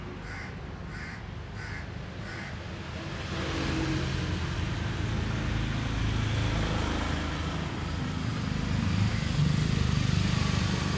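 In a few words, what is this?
engine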